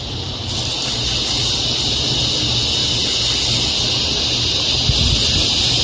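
Cicadas droning steadily in a high, even chorus that swells over the first second or so, over water from a watering can's rose pouring onto sandy soil.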